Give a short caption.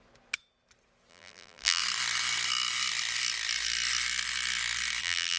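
Arnold Mac 700 tin windup toy motorcycle's clockwork spring being wound with its key, a long run of ratchet clicks.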